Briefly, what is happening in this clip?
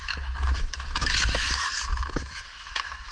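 Ice hockey skates carving and scraping on rink ice, with frequent sharp clacks of sticks and puck, over a steady low rumble of wind buffeting an action camera's microphone.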